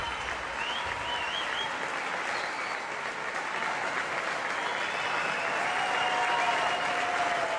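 Large audience applauding steadily for a finished gymnastics routine.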